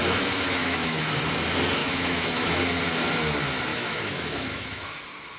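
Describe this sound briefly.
Mini dirt bike's small pull-start engine running, its revs rising and falling unevenly under the throttle; it has just been brought back to life after a carburettor cleaning.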